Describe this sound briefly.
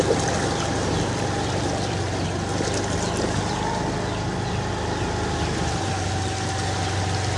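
Motorcycle engine running steadily while the bike wades through floodwater, with water swishing around it.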